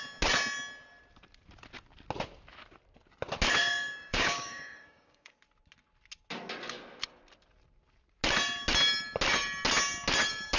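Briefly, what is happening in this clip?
CZ Scorpion EVO 3 firing.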